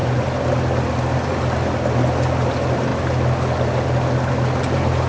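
Boat motor running steadily while under way: a low, even hum under a steady hiss of water and air.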